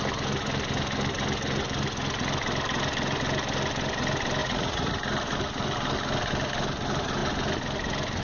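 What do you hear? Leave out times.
Vauxhall Corsa C's Z10XE 1.0-litre three-cylinder Ecotec petrol engine idling steadily.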